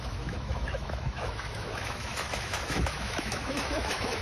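Splashing in shallow flood water on tarmac as a person wades in and flops onto it belly first, with a quickening run of sharp splashes and a heavier thump about three seconds in.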